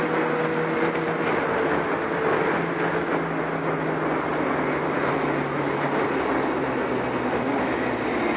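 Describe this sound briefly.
Snowmobile engine running at cruising speed, its pitch drifting up and down a little with the throttle, over a steady rush of track and wind noise.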